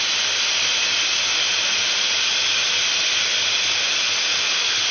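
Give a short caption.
Steady, unbroken hiss of an ESAB Hybrio hybrid laser-arc welding system running a girth weld on 36-inch X100 steel pipe, with no change in level throughout.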